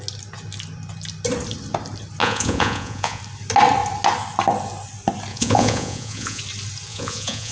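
Marinated chicken pieces dropped from a bowl into a nonstick pot with oil: a string of irregular clinks and wet knocks as the pieces land and the bowl and spatula tap the pot, the loudest about halfway, with a faint sizzle of frying.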